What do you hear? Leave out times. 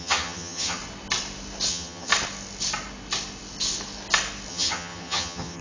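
Pololu micro hexapod robot walking.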